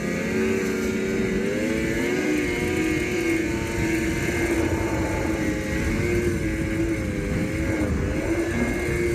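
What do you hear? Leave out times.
Yamaha snowmobile engine running under way, its pitch wandering up and down with the throttle over a steady rushing noise.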